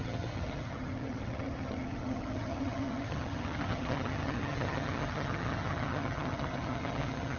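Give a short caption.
Steady drone of a car's engine and tyres on the road, heard from inside the moving car.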